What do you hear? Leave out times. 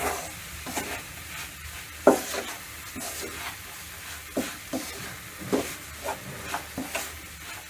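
Wooden spatula stirring and scraping moong dal as it is roasted in ghee in a non-stick kadai, in irregular strokes.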